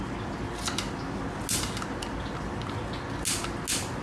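Butane torch lighter's ignition clicking: four sharp snaps as the button is pressed, the last two close together near the end. The torch is low on butane, with only a little gas left.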